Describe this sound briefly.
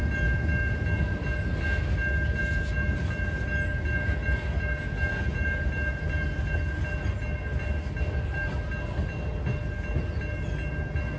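Freight train rolling through a level crossing.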